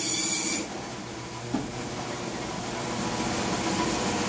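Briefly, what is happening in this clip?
Hobart meat bandsaw running with a steady motor hum while its blade cuts through a bear carcass. Several bouts of harsher, brighter rasping come as the blade goes through meat and bone.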